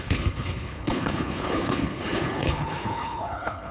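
Fireworks display: aerial shells bursting in sharp bangs, about five at irregular intervals, with a thin whistling tone about three seconds in.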